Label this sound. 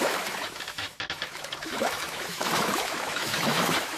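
water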